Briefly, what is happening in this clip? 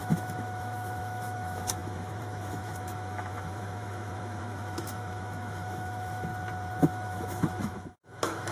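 Domestic electric sewing machine stitching a dart: a few short starts.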